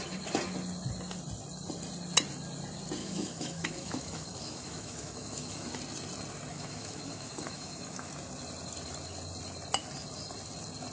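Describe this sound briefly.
Chicken curry gravy simmering in a pot on low heat, a steady sizzling hiss.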